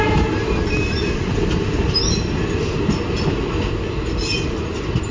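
Local passenger train running, heard from inside the coach by an open window: a steady rumble of wheels on the rails with occasional clatter.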